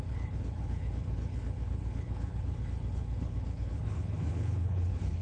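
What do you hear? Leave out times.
Low, steady rumble of a vehicle's engine and road noise, heard from inside a moving vehicle.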